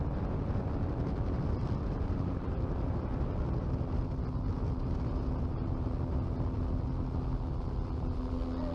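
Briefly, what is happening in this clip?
Gyrocopter engine and pusher propeller running with wind rushing over the microphone.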